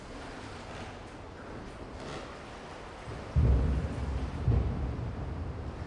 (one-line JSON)
{"title": "北海坑道, Nangan Township - Abandoned War trenches", "date": "2014-10-14 14:39:00", "description": "Abandoned War trenches, Wave\nZoom H6 +Rode NT4", "latitude": "26.14", "longitude": "119.93", "altitude": "65", "timezone": "Asia/Taipei"}